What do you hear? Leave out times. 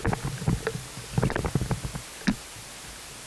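Sharp clicks and knocks heard underwater.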